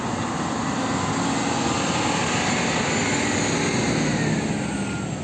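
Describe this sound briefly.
Heavy fuel tanker trucks driving past on a road: steady engine and tyre noise that swells a little as the nearest truck goes by.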